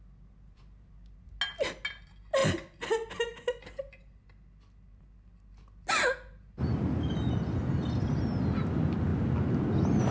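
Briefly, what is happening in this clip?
A woman crying in short gasping sobs and sniffs, with pauses between them.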